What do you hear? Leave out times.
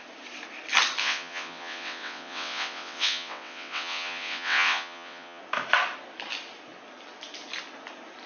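Cardboard cream cheese box being opened and the foil-wrapped block inside unwrapped.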